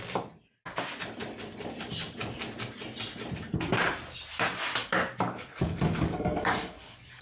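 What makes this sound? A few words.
knife chopping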